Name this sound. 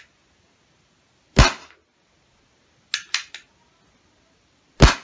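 airsoft revolver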